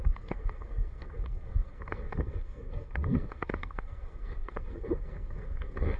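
Irregular clicking and knocking from a harness-mounted action camera jostled by a German shepherd walking on pavement, over a low rumble of handling noise.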